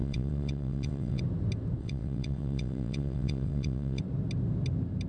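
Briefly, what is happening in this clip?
Cabin noise of a Nissan March 1.2 automatic being driven.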